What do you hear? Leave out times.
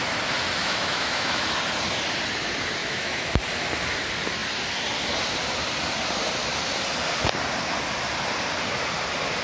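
Steady rushing of a tall waterfall plunging into its pool, an even wash of falling water.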